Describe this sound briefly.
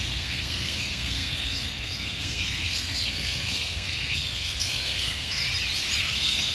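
Continuous outdoor nature ambience: dense, high-pitched chirping over a low rumble, steady throughout.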